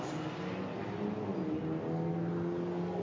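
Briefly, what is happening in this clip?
Several race car engines running past through a corner.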